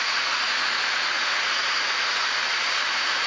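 Steady drone and hiss of a Piper PA-28's piston engine, propeller and rushing air, heard inside the light aircraft's cockpit.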